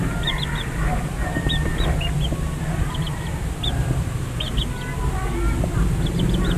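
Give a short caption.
Young Kelso gamefowl cockerels peeping.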